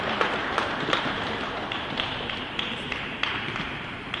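Audience applause thinning out to scattered single claps, fading away.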